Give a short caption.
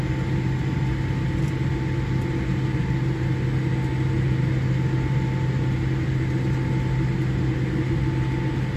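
Steady cabin drone of a Boeing 787-8 with its GE GEnx-1B engines idling while it holds before takeoff: a constant low hum with fainter steady whine tones above it.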